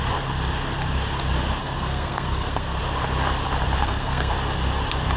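Steady low rumble of wind and movement noise on the camera's microphone, with a few short sharp clicks, one about two seconds in and two near the end.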